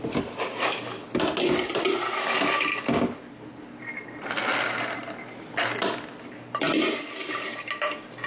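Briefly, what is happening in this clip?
Shelled English peas scooped with a coffee cup from a plastic bowl and poured through a plastic canning funnel into glass pint jars: repeated rattling pours of peas into the glass, broken by sharp clinks of the cup and funnel against the jars.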